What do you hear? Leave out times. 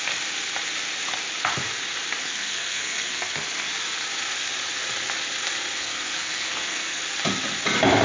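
Chicken leg quarters sizzling steadily as they brown in a frying pan on the stove.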